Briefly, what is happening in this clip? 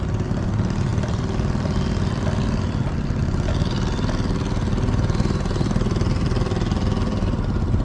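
Small boat engine running.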